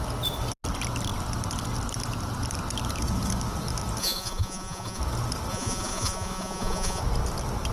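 A small solar-powered fountain pump's jet spraying and splashing back into a bowl of water, a steady patter. The sound cuts out completely for a moment about half a second in.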